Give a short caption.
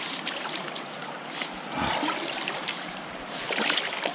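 Shallow river running steadily over rocks, with a handful of irregular splashes from a person wading through the water.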